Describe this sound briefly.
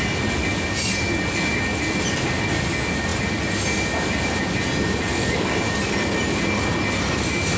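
Freight train cars rolling past close by: a steady rumble of steel wheels on the rails, with a thin, steady high wheel squeal and scattered clicking as the wheels cross the rail joints.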